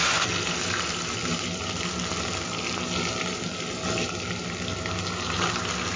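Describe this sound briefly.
Hot oil sizzling in a kadai as a tempering of chana dal, urad dal and green chilli fries, with chopped onion added and stirred in with a wooden spatula.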